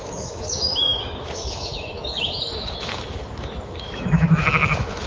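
Small birds chirping with quick high glides, then a sheep bleats once in a short, wavering call about four seconds in.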